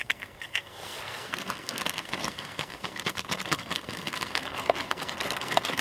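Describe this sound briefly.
Plastic zip-lock bag crinkling and rustling as it is handled and squeezed to mix pancake batter.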